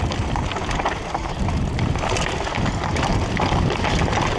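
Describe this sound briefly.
Mountain bike rattling down a rocky dirt singletrack: frequent clicks and knocks from the frame and tyres over stones.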